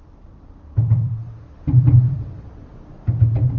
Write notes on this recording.
'soundwalk' between Bridport and West Bay. Binaural recordings of underpass traffic and gates.